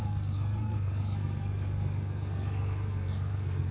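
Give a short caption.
Motorcycle engine running steadily at low speed, a deep even drone heard from the rider's seat behind the windshield.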